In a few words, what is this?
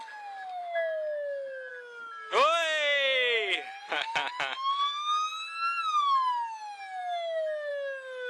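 siren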